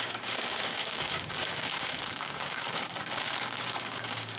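Clear plastic zip-top bag crinkling and rustling in irregular crackles as a hand works inside it.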